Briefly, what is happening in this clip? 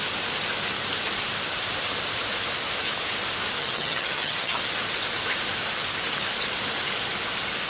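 Steady rain falling on leaves and wet stone steps, a constant hiss with scattered sharper drop ticks.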